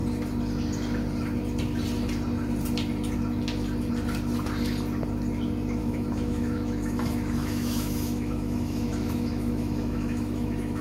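Steady low machine hum, unchanging, with faint scattered clicks and rustles over it.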